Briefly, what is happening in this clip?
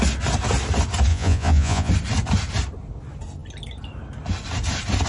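Paintbrush scrubbing a wet wax and white-spirit mixture into garment fabric.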